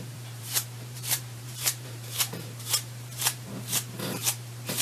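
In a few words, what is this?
paintbrush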